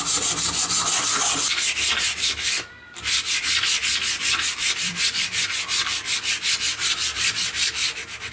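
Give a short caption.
Hand sanding a wooden cleaver handle with abrasive strip and sandpaper.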